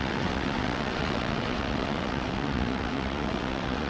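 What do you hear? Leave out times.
Train moving through the rail yard at a distance.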